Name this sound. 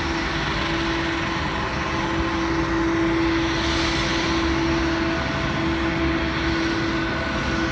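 jet engine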